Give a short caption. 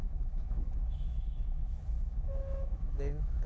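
Steady low engine and road rumble inside a moving car's cabin, broken by five short vehicle-horn toots.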